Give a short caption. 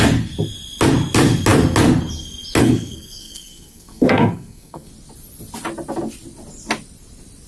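Hammer blows on wood, struck in quick irregular runs with short pauses between.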